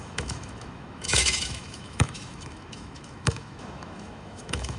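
A basketball hitting the hoop about a second in, with a short bright metallic rattle of the rim and backboard. After it the ball bounces three times on the hard outdoor court, each bounce a sharp thud about a second and a quarter apart.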